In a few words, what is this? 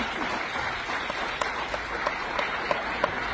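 crowd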